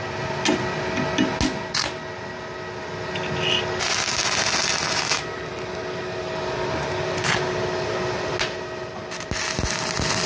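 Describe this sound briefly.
Stick-welding arc from a Multipro EG200A-SC inverter welder running an LB electrode, crackling and hissing in three stretches.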